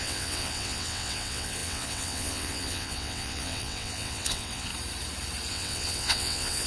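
Steady rumble and hum of electric model trains running on a layout, with a couple of sharp clicks as a model steam locomotive is handled and set back onto the rails.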